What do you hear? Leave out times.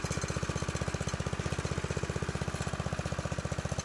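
1980 Locke Model 70 triplex reel mower running steadily under its own drive, its engine firing in an even, rapid beat while the three reels cut grass.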